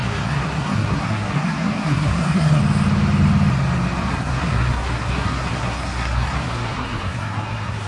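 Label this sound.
rumble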